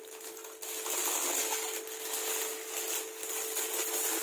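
Shiny metallic foil gift wrap crinkling and crackling as it is cut with scissors and pulled open, louder from about half a second in.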